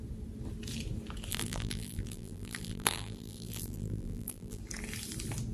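Thin plastic piping bag crinkling as it is squeezed out and handled, in a few short bursts, with one sharp click a little after two and a half seconds in.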